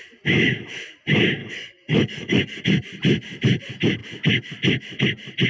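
Forceful rhythmic breathing close to a microphone, alternating inhales and exhales, as in a yogic breathing exercise. It starts slow, then about two seconds in quickens to about four or five quick breaths a second.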